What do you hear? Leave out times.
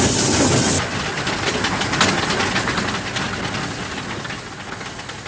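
Narrow-gauge steam locomotive working hard, its exhaust beating rapidly.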